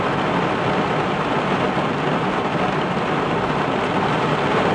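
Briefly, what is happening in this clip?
Heavy rain falling on a car's roof and windshield, heard from inside the cabin: a steady, even hiss of dense drops.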